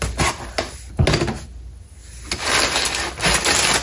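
Cast-metal SU HS2 carburetors being handled in a cardboard box: a few clicks and knocks, with one solid thunk about a second in. After that comes a longer rustle of crumpled packing paper as a hand digs into the box.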